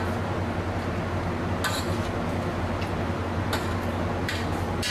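Cutlery clinking against a plate four or five times during eating, each clink short and sharp, over a steady low background hum.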